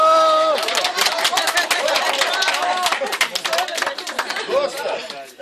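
A lively group of people talking and laughing over one another, opening with one loud, long held shout, with a quick run of sharp clicks through the middle.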